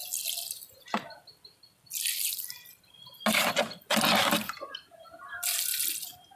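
Liquid fertilizer, diluted kitchen-waste compost liquid, being poured from a plastic cup onto potting soil and around a metal bucket, in about five short splashing pours.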